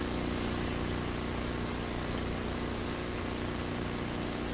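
Steady low hum with a faint hiss under it and no distinct events: the background noise of an old video recording.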